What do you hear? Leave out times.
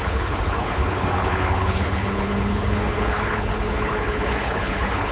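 Steady low rumble of distant highway traffic.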